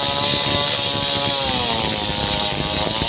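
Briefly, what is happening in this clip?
Two-stroke chainsaw running at high revs while ripping a log lengthwise into planks, its pitch wavering as the load on the chain changes.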